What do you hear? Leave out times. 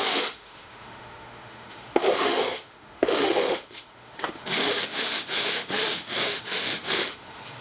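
Edge of a small wooden board scraped back and forth on a concrete floor, rubbing the rough cut edges smooth.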